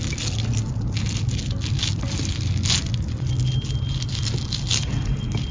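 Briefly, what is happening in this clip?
Hands squeezing and pressing a moist, crumbly chopped-vegetable meatless burger mixture into a patty.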